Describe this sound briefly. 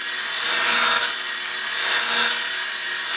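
Tabletop band saw cutting through a dry tree branch, slicing it into thin discs.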